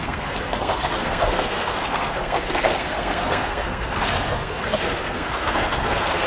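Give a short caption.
Steady wind rushing across the microphone over sea waves lapping.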